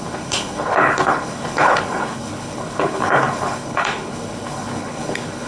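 Small plastic cable connectors and green terminal-block plugs clicking and tapping as they are handled and fitted together on a tabletop. There are about eight sharp clicks, the loudest about half a second in.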